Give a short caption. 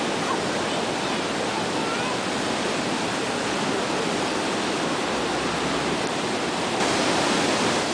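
Pawtuxet River in flood, white water rushing steadily under a bridge.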